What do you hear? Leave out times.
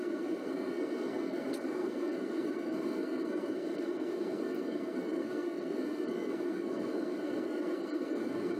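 A steady, loud, unchanging roar of running equipment, deep and even, with no breaks or changes in pitch.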